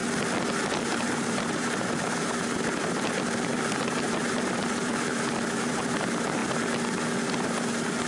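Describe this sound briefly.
Cessna 150's Continental O-200 four-cylinder engine and propeller droning steadily in cruise, heard inside the small cabin as an even, loud hum over a constant rush of noise.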